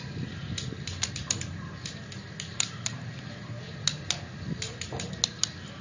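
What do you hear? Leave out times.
Candy lollipops on sticks clicking and tapping against each other as they are handled and stacked: quick runs of sharp clicks with short pauses, over a steady low rumble.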